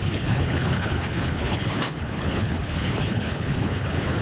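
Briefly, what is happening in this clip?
Freight train of covered grain hopper wagons rolling past close by.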